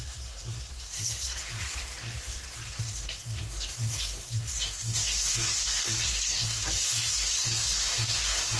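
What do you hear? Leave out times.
Besan-battered okra pieces deep-frying in hot oil in a kadhai.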